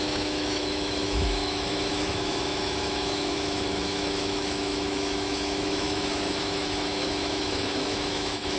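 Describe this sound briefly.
Daewoo DAX65-100 1600 W electric high-pressure cleaner running, its motor and pump humming steadily under the hiss of the high-pressure jet striking concrete.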